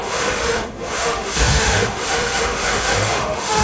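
Starter motor cranking the swapped 5.3-litre LS V8 over in a steady, rhythmic churn without it catching, spinning it to prime it.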